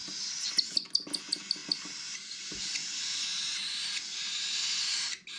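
Baby cockatiel begging while being hand-fed: a steady raspy hiss, with a quick run of about seven short high squeaks about a second in.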